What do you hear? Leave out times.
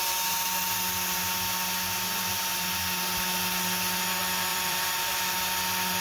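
A small CNC machine's spring-loaded DC-motor spindle runs steadily with a constant high whine, its cutter milling soldermask off a printed circuit board.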